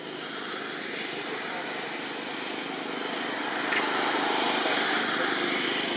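Distant engine noise, like a passing aircraft or motor vehicle, swelling gradually to a peak about four and a half seconds in and then easing off, over a faint steady high hum.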